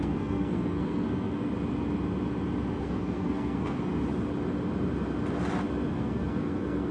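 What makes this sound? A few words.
truck engine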